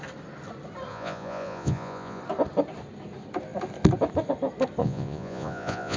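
Aseel chicken clucking: a quick run of short clucks between about one and a half and four and a half seconds in, with a few sharp clicks among them.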